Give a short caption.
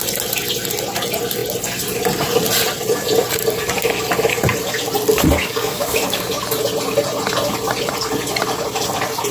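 A rabbit chewing through stiff hay stems, a run of small dry crunches and clicks, over a steady hum.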